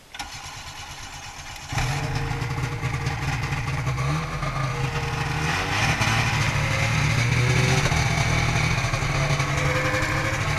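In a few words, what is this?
snowmobile engine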